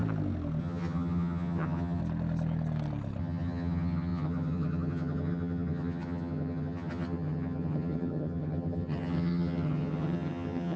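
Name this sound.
car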